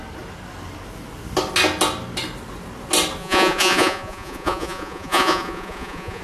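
Metal clinks and rattles from a homemade go-kart steering assembly as the flat steel steering arm is swung back and forth on its pivot. The sharp, ringing metal knocks come in four short clusters, about one and a half seconds in, from about three to four seconds in, and twice more near five seconds.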